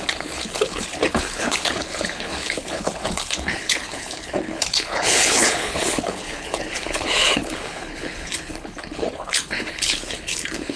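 Close-miked eating sounds: wet chewing and smacking of mouths, with fingers squishing rice and daal on metal plates, in many irregular small clicks and squelches.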